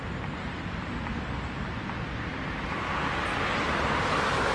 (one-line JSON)
{"title": "Osloer/Stockholmer Straße, Berlin, Deutschland - Osloer/Stockholmer Straße, Berlin - heavy traffic, passers-by", "date": "2012-10-13 14:39:00", "description": "Osloer/Stockholmer Straße, Berlin - heavy traffic, passers-by.\n[I used the Hi-MD-recorder Sony MZ-NH900 with external microphone Beyerdynamic MCE 82]", "latitude": "52.56", "longitude": "13.38", "altitude": "43", "timezone": "Europe/Berlin"}